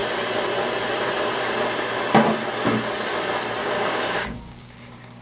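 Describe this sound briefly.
Toilet tank refilling through its fill valve, a newer Fluidmaster 400A.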